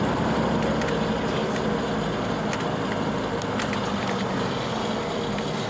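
Interior noise of an MCI D4505 coach under way: its Cummins ISX diesel runs steadily under road and tyre noise, with a few light rattles.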